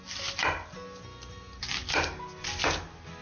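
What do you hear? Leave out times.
Chef's knife chopping vegetables on an end-grain wooden cutting board.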